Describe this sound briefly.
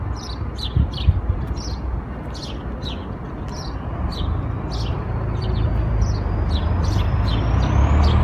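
Small birds chirping in many short, high chirps.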